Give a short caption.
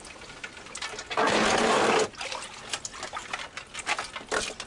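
Water running and dripping out of the freshly cut end of a 3/4-inch PEX hot water line as the water left in the line drains.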